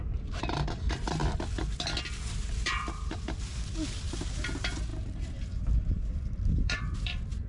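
Thin plastic bag crinkling as it is handled, in a dense spell of several seconds, with a shorter crinkle again near the end.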